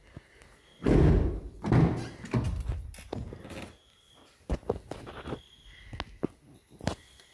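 Car doors of a 2012 Kia Soul being handled: one heavy door thunk about a second in, then a string of lighter knocks and clicks.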